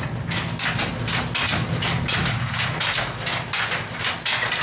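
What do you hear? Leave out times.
Handloom with a Jacquard attachment clattering as it is worked.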